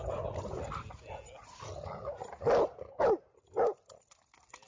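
Dogs snarling and scuffling in rough play-fighting, then three loud barks in quick succession about halfway through.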